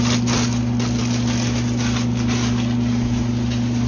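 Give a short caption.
A steady low hum runs throughout.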